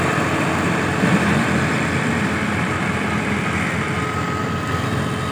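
NH Dabung 85 tractor's diesel engine running steadily, easing off slightly toward the end.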